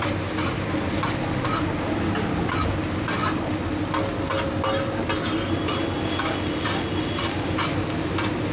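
Shredded cabbage and mixed vegetables sizzling on a large flat tawa while two metal spatulas stir and toss them. The spatulas clack and scrape on the pan at an uneven pace, about twice a second.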